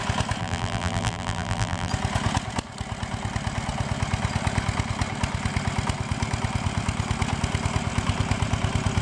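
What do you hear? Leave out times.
Single-cylinder diesel engine of a walk-behind hand tractor running steadily under load as it pulls a plough through wet paddy mud, with a fast, even chugging beat.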